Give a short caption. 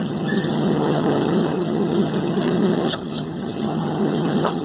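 Kitchen knife cutting through an onion on a plastic cutting board, with a few sharp taps of the blade on the board, over a steady low hum.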